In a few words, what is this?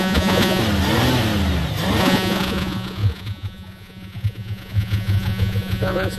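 car engine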